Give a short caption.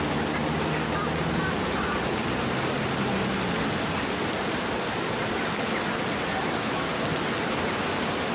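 Steady splashing hiss of a pond fountain's jets falling back onto the water, with a few abrupt breaks.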